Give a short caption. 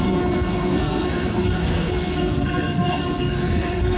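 Amtrak passenger train arriving and slowing at a station.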